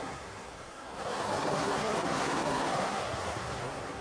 豐原里, Taitung City - Waves
Waves, Very hot weather
Zoom H2n MS+XY